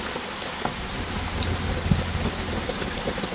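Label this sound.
rain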